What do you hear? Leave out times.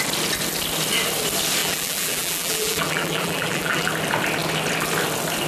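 Sliced shallots, garlic and chillies sizzling in hot oil in a steel wok, stirred with a metal spatula: the steady frying hiss of the spice base being sautéed.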